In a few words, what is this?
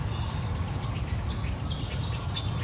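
insects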